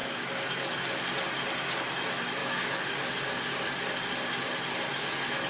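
Air compressor motor running with a steady, even hum.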